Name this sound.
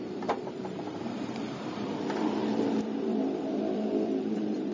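engine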